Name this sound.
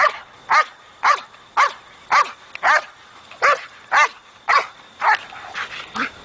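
dog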